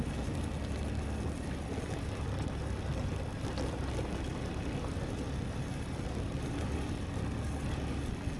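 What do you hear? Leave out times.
Wind rushing over the microphone of a moving Italika V200 motorcycle, with the engine running underneath.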